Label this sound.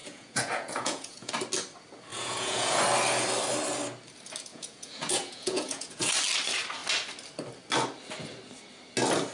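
craft knife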